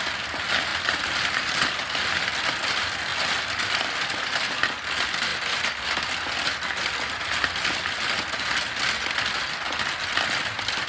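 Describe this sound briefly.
Many glass marbles rolling and clattering through a plastic marble run, circling its funnels and dropping through the chutes: a steady, dense rattle of fine clicks.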